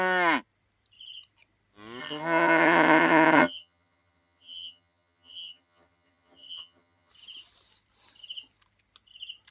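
Two loud, long drawn-out moo-like calls with a steady pitch, one ending about half a second in and the other running from about two to three and a half seconds. After them a cricket chirps about once a second over a faint steady high insect whine.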